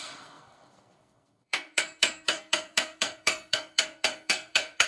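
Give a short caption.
Gas torch flame hissing as it heats steel.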